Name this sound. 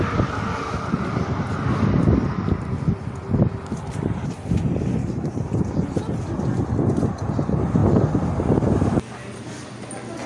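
wind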